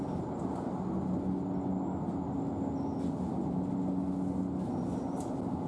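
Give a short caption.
Dennis Dart single-deck bus heard from inside the saloon while under way: a steady engine drone over tyre and road noise, its pitch shifting a little as the bus changes speed, with faint clicks and rattles from the interior.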